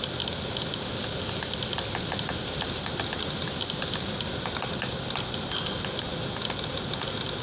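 Male downy woodpecker tapping and pecking at tree bark while foraging: light, irregular taps, several a second with uneven gaps, not a drumming roll.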